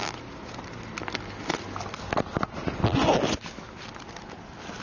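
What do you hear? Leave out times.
A hand rummaging through clothes in a zippered fabric bag.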